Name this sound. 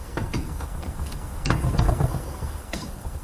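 metal hardware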